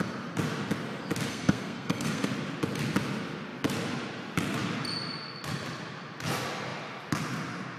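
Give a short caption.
Basketball dribbled hard and fast on a hardwood gym floor: a quick, uneven run of bounces echoing in the gym.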